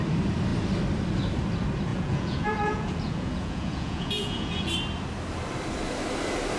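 Steady rumble of a tram running through city street traffic, with car horns honking: one short horn about two and a half seconds in, then two short higher-pitched toots about two seconds later. A rising whine starts near the end.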